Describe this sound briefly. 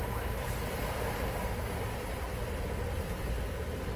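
Steady road and engine rumble heard from inside a Ford Transit camper van cruising on a freeway.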